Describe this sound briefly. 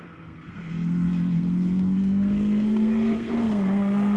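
Skoda Favorit rally car's four-cylinder engine revving hard.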